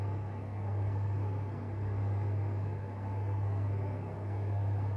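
A steady low hum, swelling and easing in level about once every second and a bit.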